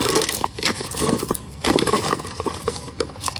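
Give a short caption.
Cardboard phone boxes being rummaged through and handled by hand in a pile: irregular light knocks and taps as boxes are picked up and set down, with papery rustling between them.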